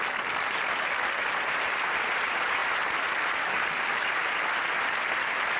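Studio audience applauding steadily, a dense, even clapping that greets the punchline of a joke.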